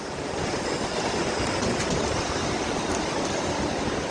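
Open-sided shuttle buggy riding along a paved street: a steady rumble of tyres and motion, with two or three short sharp knocks about two seconds in.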